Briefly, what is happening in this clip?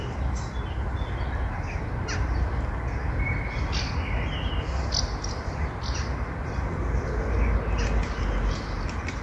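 Outdoor meadow ambience.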